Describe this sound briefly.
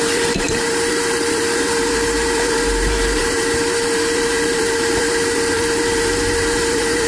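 Steady whir of a small electric blower or fan motor with a constant humming tone.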